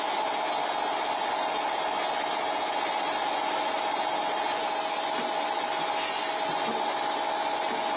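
Automatic rotary premade-pouch packing machine running: a steady mechanical hum with a whine in the middle range, and short hissy bursts about halfway through and near the end.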